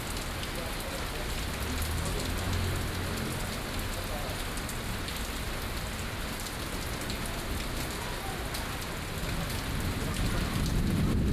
Aly., Ln., Sec., Xinyi Rd., Da’an Dist., Taipei City - Thunderstorms
Thunderstorms
Binaural recordings
Sony PCM D100+ Soundman OKM II
23 July, ~14:00